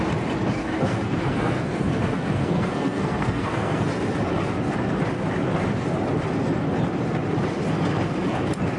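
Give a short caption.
BR Class 52 'Western' diesel-hydraulic locomotive D1013 passing close by.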